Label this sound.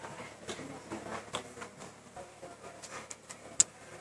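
click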